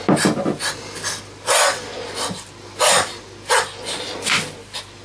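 Indochinese spitting cobra hissing in several short, sharp breaths while it is offered food with tongs. Sharper clicks and rustles of tongs and shredded paper in a plastic tub come near the start and near the end.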